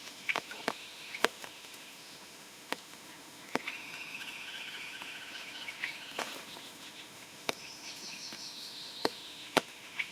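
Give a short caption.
Spring rain over a forest pond: scattered, irregular raindrop ticks close by, over a soft steady hiss. Songbirds sing several short phrases of quick, high repeated notes.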